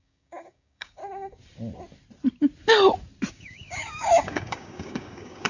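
A baby spits up milk onto a man's face, followed by gasping, crying-like voices and some laughter.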